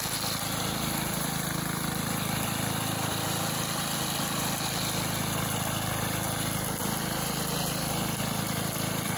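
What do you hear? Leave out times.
Cub Cadet WST 100 wheeled string trimmer's 140cc single-cylinder engine running steadily while trimming.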